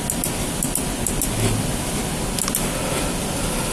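Light clicks from a computer pointing device, coming in close pairs about five times, over a steady low room hum.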